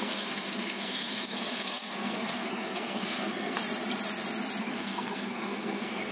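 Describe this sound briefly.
Meat broth poured from a glass bowl into a hot pot of fried vegetables and tomato paste.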